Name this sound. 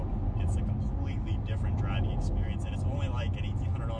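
car engine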